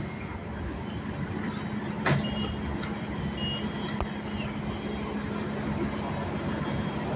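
City transit bus idling at the curb with a steady low engine hum, with a few faint short beeps and a single sharp click about four seconds in.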